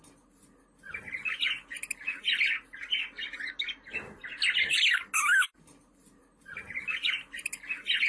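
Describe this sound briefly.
Budgerigar warbling and chattering, a busy stream of short chirps and squawks.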